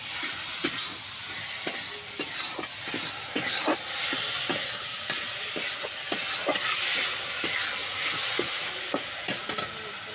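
Fish and masala sizzling in oil in a steel kadhai while a metal spatula stirs and scrapes against the pan, making frequent irregular clicks, with a few louder knocks about three and a half seconds in and twice near the end.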